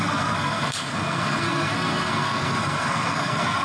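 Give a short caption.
Steady low roar of a glassblowing studio's gas furnace burners and blowers.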